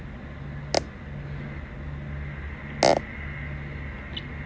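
A steady low hum that pulses regularly, under two short knocks, one about half a second in and a louder one about three seconds in.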